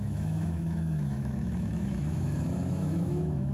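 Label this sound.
race car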